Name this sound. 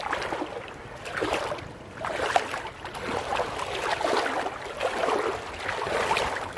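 waves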